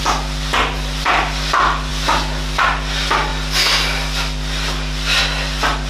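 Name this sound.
exercise breathing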